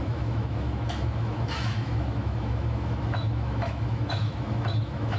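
Metal spatula scraping and knocking against a frying pan as a tuna mixture is stirred, a short scrape every second or so, over a loud, steady low hum.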